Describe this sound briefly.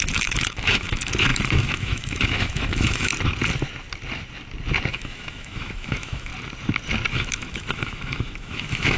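Body sledding fast down a snow slope: a continuous scraping hiss of sliding over snow, with irregular crunches and knocks as the slider bounces and snow sprays against the chest-mounted GoPro.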